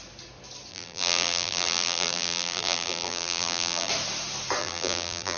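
Chillies dropped into hot oil and cumin in a steel pot, sizzling: a sudden loud hiss about a second in that goes on and slowly eases, with scattered pops and crackles.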